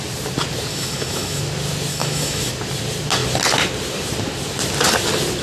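A Pringles can being handled: short sharp clicks and rattles from the can and its plastic lid, the loudest about three seconds in, with a few more near the end.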